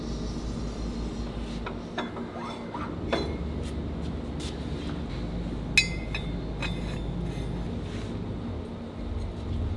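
Light metal clinks and knocks from tongs and gloved hands handling a metal 3D-printing build plate of printed pen barrels. The sharpest, ringing clink comes about two-thirds of the way through, over a steady low machine hum.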